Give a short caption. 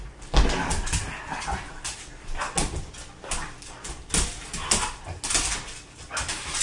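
A German shorthaired pointer whimpering and yipping excitedly during rough play, with its feet scrabbling on a wooden floor.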